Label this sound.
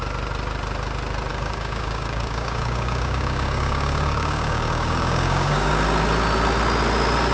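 turbo diesel engine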